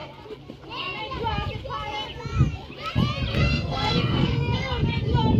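Many young children talking and calling out at once, their high voices overlapping, with a low rumble underneath from about halfway through.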